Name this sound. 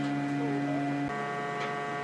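hum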